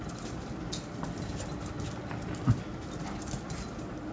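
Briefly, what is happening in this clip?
Small dog scrambling on a tile floor chasing a laser dot: metal collar tags jingling and claws clicking in quick, irregular flurries.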